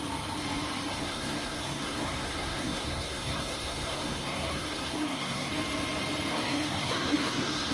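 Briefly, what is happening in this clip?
Band sawmill running, its blade cutting through a teak log with a loud, steady mechanical noise.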